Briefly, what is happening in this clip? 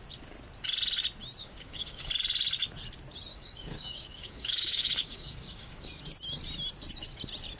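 Crested tit calling.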